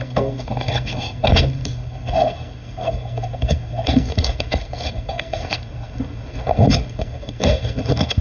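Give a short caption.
Handling sounds of hands tightening a rubber-band tie around a plastic hook against a cork board: soft rubbing and scattered clicks, with a few sharper knocks.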